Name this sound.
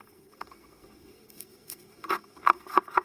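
floor pump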